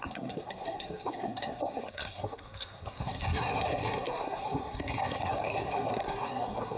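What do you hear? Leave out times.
A scuba diver's breathing heard underwater.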